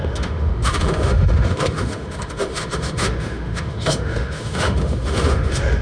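Stainless steel heat-plate tray loaded with ceramic briquettes being set and shifted into place in a gas grill's firebox: scattered quiet clicks and knocks with metal scraping against metal.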